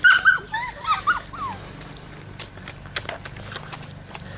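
Foxred Labrador retriever puppy, about seven weeks old, whimpering in a string of short high whines during the first two seconds, then faint clicks. It is begging to nurse while its mother refuses it.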